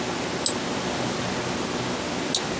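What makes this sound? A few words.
computer mouse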